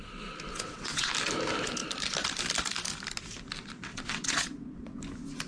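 Crinkling and rustling of trading cards and plastic packaging being handled, with a dense run of quick clicks for about three and a half seconds that dies down near the end.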